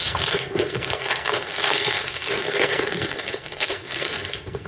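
Clear plastic tamper-proof shrink-wrap being picked open and pulled off a cardboard box by hand, crinkling in quick, irregular crackles.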